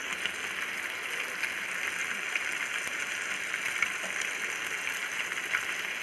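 Pomfret pieces shallow-frying in oil on a tawa, browned and cooked through: a steady sizzle with scattered small pops of spattering oil.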